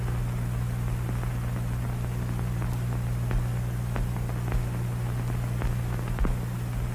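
Steady low hum and hiss of an old film soundtrack, with a handful of faint, scattered clicks.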